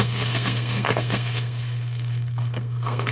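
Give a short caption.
Plastic cling film and a plastic food-handling glove crinkling and rustling as marinated chicken pieces are handled.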